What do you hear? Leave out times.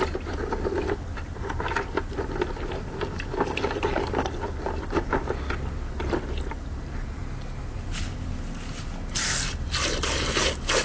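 Water splashing and sloshing in a pail of rocks.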